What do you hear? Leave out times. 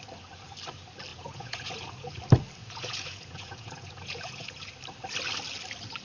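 Kayak paddling: water splashing and trickling off the paddle blades in recurring strokes.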